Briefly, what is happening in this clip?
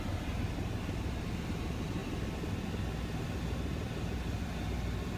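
Helicopter rotor and engine running steadily, heard from inside the cabin as a loud, even low drone.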